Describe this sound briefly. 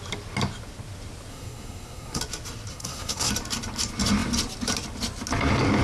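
A small screwdriver fastening a screw and hands handling a metal robot-kit chassis: a single click early on.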